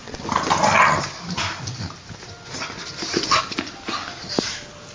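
Staffordshire bull terriers play-fighting: irregular scuffling and short dog noises. The loudest burst comes about a second in, with a few sharp clicks later.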